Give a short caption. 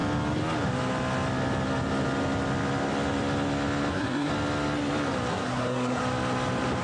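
Motorcycle engine running while riding along the road, heard from on the bike.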